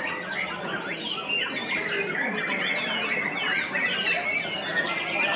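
Caged white-rumped shamas (murai batu) singing at once: a dense, unbroken tangle of overlapping whistles, trills and quick chattering notes.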